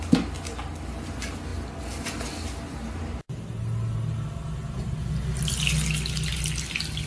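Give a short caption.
A few sharp thumps over a low steady hum.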